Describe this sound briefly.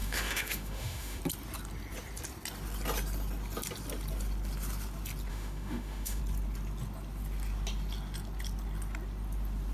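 Scattered small clicks and taps from handling a cardboard pizza box and paper napkin while eating.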